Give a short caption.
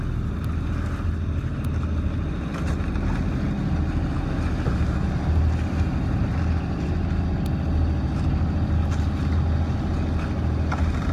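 An outrigger bangka's engine running at a steady drone under way, with water rushing along the hull.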